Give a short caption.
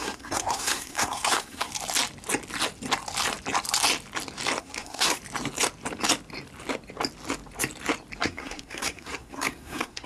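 Close-miked crunching and chewing of a battered, deep-fried Korean chili pepper (gochu-twigim): a rapid run of crisp crackles from the fried batter, with a few louder bites along the way.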